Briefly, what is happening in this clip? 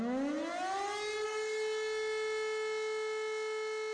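MEZ H1/B2 rotary siren sounding the Czech fire alarm signal.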